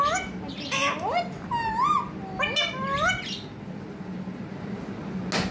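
Indian ringneck parakeet calling: short, pitched squawks that sweep up and swoop, coming about once a second, then a pause and a brief rush of noise near the end.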